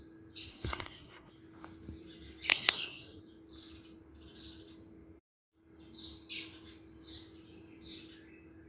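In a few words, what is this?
bird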